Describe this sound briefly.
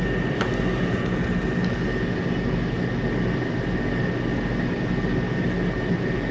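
Pampered Chef air fryer oven running mid-cook: a steady fan hum with a thin high whine.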